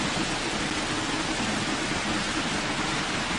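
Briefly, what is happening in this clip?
Falcon 9 first stage's nine Merlin 1D rocket engines at liftoff and climb-out: a loud, steady rushing rumble.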